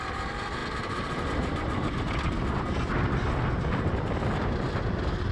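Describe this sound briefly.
Custom electric pit bike with a QS Motor 2000 W mid-drive motor and chain drive, under way on pavement.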